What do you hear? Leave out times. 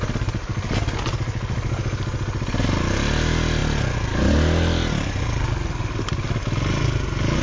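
Kawasaki KLX150 trail bike's single-cylinder four-stroke engine running at low speed over a rocky trail.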